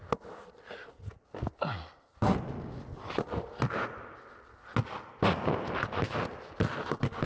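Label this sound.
basketball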